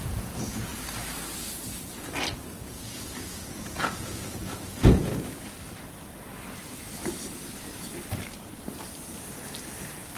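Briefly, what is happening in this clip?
Steady hiss of water spraying from a garden hose while a long-handled wash brush scrubs a car's body.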